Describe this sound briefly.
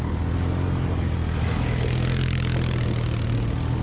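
Arctic Cat 450 ATV engine revving up and down as the quad spins its wheels in mud and snow, with a rushing noise that swells each time the revs climb.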